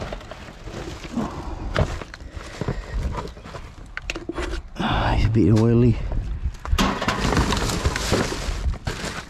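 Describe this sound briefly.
Plastic rubbish bags and loose trash rustling and crackling as they are rummaged through by hand in a dumpster, with irregular clattering and occasional clinks.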